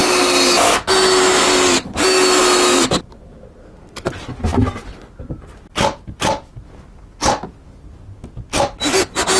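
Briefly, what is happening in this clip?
Cordless drill driving wood screws through a skirt board into stair treads.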